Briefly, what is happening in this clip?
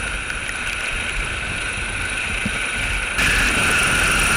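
Hovering rescue helicopter heard from just below it: steady rotor and turbine noise with a thin high whine and rotor downwash buffeting the microphone.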